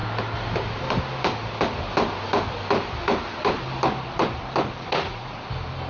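A mallet knocking a new handlebar grip onto a scooter's handlebar: about a dozen sharp, evenly paced blows, roughly three a second, getting louder, then stopping.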